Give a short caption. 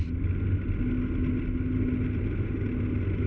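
Piaggio X9 Evo maxi-scooter being ridden at road speed: a steady engine drone mixed with wind and road rush.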